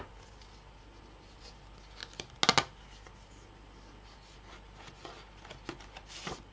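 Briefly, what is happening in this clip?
Paper being handled: heavy paper pages and a tag rustling and sliding.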